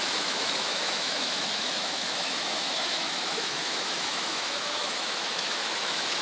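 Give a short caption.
Fast-flowing floodwater rushing and churning past an iron gate, a steady, even rush of water.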